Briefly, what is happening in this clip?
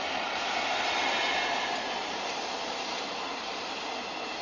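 Freight-type electric locomotive towing unpowered E6 series Shinkansen cars past at speed.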